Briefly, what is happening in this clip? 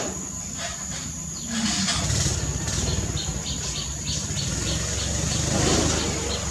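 Steady high-pitched insect drone.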